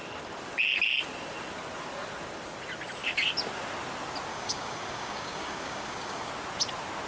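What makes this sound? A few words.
goose flock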